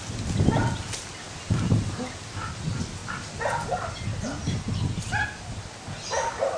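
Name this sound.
bird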